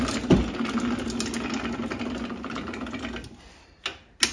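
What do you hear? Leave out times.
A small motor hums steadily.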